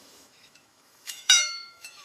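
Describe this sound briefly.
Rusty leaf-spring steel struck with a small metal tool while resting on an axe head: about nine sharp metal clinks at irregular intervals.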